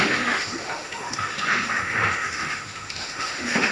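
Stuffed bitter gourd slices sizzling as they deep-fry in hot oil in a wok, with small crackles as tongs turn and lift them.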